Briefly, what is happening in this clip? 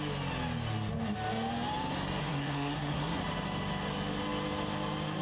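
Porsche 911 GT3 R race car's flat-six engine heard from inside the cockpit at racing speed, its pitch climbing through the gears and dropping sharply several times on downshifts.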